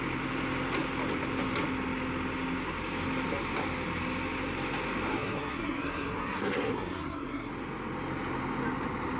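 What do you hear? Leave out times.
Case backhoe loader's diesel engine running steadily while it digs and loads soil, with a few sharp clanks from the bucket and boom.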